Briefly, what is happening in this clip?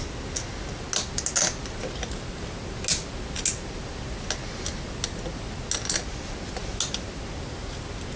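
Irregular light metallic clicks and ticks from a short hook lock pick working the pins inside a brass American padlock's pin-tumbler cylinder, with a tension wrench in the keyway.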